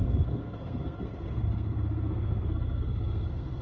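A boat engine running steadily, heard as a low drone with a faint steady whine above it.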